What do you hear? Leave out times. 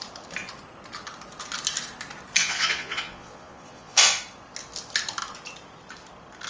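Eggs being cracked against the rim of a stainless steel mixing bowl: a series of sharp taps and clinks at irregular intervals, several of them loud.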